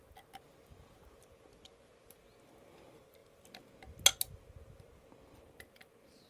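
Red silicone spatula scraping thick yellow mustard out of a glass measuring cup into a stainless steel saucepan: faint scraping with scattered light clicks, and two sharp knocks close together about four seconds in.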